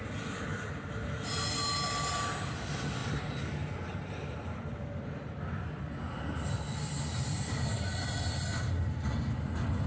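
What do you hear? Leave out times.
Double-stack intermodal container train of well cars rolling past: a steady low rumble of steel wheels on rail, broken several times by bursts of high-pitched wheel squeal.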